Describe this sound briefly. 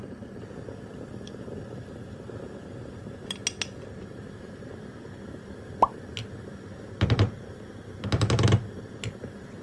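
Kitchen utensils clinking and knocking against dishes and bowls during food preparation, in scattered light clicks.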